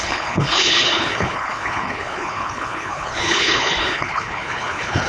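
Footsteps on the wooden sleepers of a railway track, a few knocks early on, and the walker breathing out audibly twice, close to the phone's microphone.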